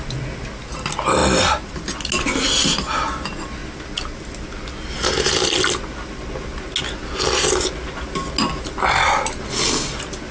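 A person slurping ramyeon broth from a spoon, with a loud short slurp about a second in and more sips later, mixed with the light clinks of the metal spoon and chopsticks against the bowl.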